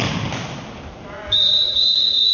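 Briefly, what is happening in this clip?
A few heavy thuds on a sports-hall floor.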